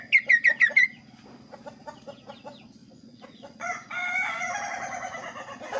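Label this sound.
songbird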